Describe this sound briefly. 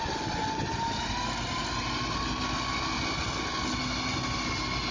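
Tractor-driven SaMASZ disc mower running, its spinning discs giving a steady whine over the tractor engine.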